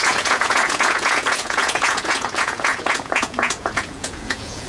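Small crowd applauding, dense at first and thinning to a few scattered claps near the end.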